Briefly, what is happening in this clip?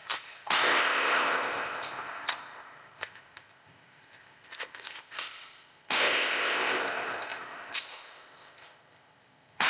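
Semi-automatic .22 LR rifle shots, a Baikal MP161-K.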